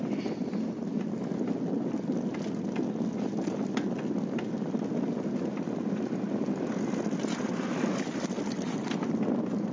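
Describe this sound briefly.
Steady rushing wind and road noise from a bicycle riding along an asphalt road.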